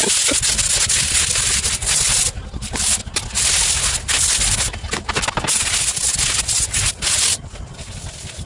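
A scrubbing pad rubbing over a stone countertop: a hissing scrub in long strokes with short breaks, easing off about seven and a half seconds in.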